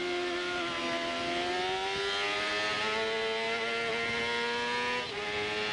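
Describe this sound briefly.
Yamaha R6 race bike's inline-four engine at racing speed, heard from on board.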